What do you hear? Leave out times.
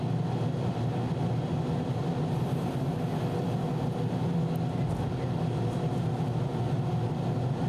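413 series electric multiple unit heard from the driving cab: a steady low rumble and hum.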